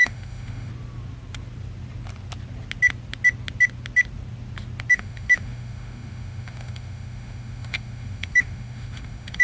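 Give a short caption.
ODRVM action camera's button-press beeps as its menu buttons are pressed: about a dozen short, high beeps at one pitch, spaced irregularly.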